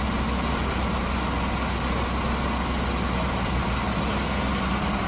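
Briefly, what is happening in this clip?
Fire truck's diesel engine running steadily at low revs as the ladder truck pulls out.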